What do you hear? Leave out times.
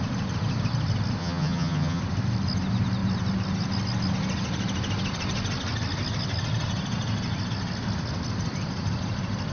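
Steady, wavering drone of a small robot ornithopter in flight: a brushless electric motor and gear train driving its flapping wings, with slow rising and falling sweeps as it circles overhead.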